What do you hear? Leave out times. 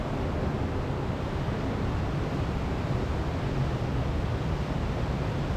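Steady rush and low rumble of flowing water in the channel of an Intamin river rapids ride, heard from a round raft floating along it.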